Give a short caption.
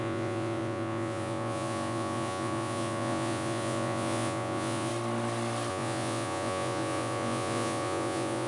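Speedboat engine running steadily under way, with wind noise on the microphone.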